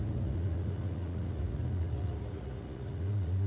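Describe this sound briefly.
Cabin noise of a DHC-8-Q400's PW150A turboprops at takeoff power: a strong, steady low propeller drone with tyre rumble on the takeoff roll, running on through liftoff into the climb.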